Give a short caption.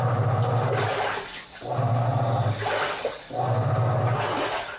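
AQUA AQW-GS70H top-loading washing machine in its wash cycle.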